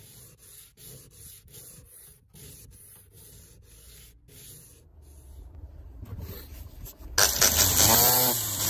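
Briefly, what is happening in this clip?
Rusty steel saw blade being hand-sanded with a sanding block.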